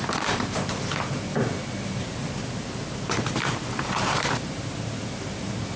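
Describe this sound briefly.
Paper flour bag rustling and crinkling as flour is scooped out of it with a spoon.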